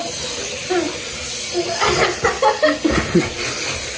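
A person's indistinct pained voice sounds, short and broken, over a steady hiss, from someone suffering the burn of an extremely hot chili chip.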